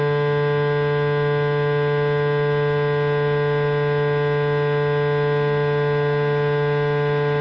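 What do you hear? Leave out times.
Steady, loud drone of several held tones with many overtones, from a sound art installation; it does not change in pitch or level.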